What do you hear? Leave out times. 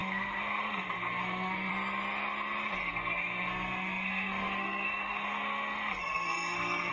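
A Porsche race car's flat-six engine at full throttle, heard from inside the cockpit.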